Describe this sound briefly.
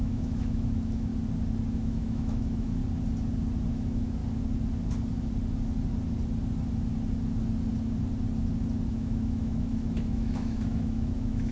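Steady low background hum with a strong, unchanging low tone and no speech, with a couple of faint clicks.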